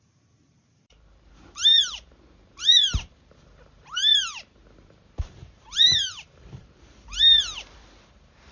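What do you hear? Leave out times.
A young tabby kitten mewing.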